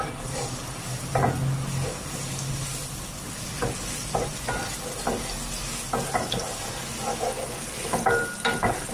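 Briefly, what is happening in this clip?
Minced garlic sizzling in hot oil in a nonstick frying pan, stirred with a wooden spatula that scrapes and taps against the pan in frequent short strokes.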